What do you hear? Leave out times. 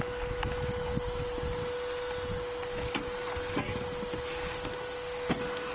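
Vacuum cleaner that powers a home-made tube railway, running steadily with a constant whine, while a few short knocks come from plastic-bottle carriages being handled in a plastic station bin.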